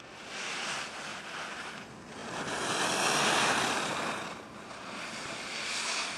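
A ski racer's skis carving and scraping over packed snow on giant slalom turns, a hissing rush that swells three times and is loudest about two and a half to three and a half seconds in, as the skier passes close.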